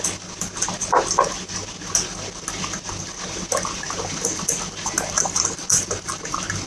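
Wire whisk stirring batter in a glass bowl: faint, irregular ticks of the wires against the glass, with one sharper click about five and a half seconds in.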